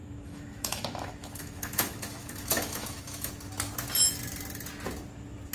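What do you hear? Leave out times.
Bicycle drivetrain turned by hand: the chain clatters and clicks through the rear derailleur and over the cassette.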